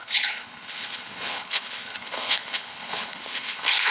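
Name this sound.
ratchet wrench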